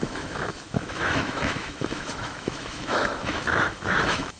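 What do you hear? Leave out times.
Handling noise of a camera tripod being set up by hand: rustling, scraping and small knocks in uneven bursts as the legs are pulled out and the camera is mounted.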